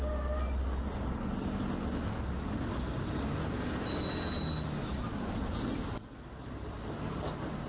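Mercedes-Benz OF-1721L city bus's diesel engine running as the bus drives along, with road noise. The engine pitch rises and falls, and there is a brief dip in level about six seconds in.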